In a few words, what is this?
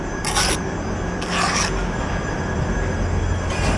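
trowel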